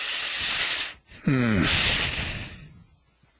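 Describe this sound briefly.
A man draws a long breath in.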